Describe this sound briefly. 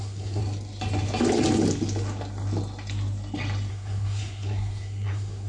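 Chopped tomatoes tipped from a plastic cutting board into hot oil with browned onions.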